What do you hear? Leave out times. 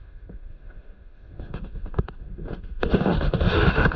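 Sea water splashing and lapping around a stand-up paddleboard as it is paddled through light chop.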